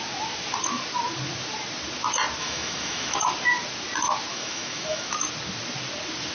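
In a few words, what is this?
computer mouse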